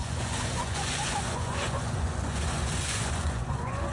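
Dry fallen leaves rustling and crackling in bursts as they are scooped up by hand, the loudest about three seconds in, with soft chicken calls in the background.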